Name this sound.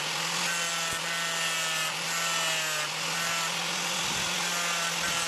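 angle grinder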